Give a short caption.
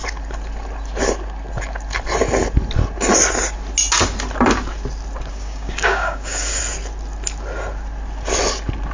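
Close-miked eating sounds of a person biting and chewing cooked sheep's-head meat.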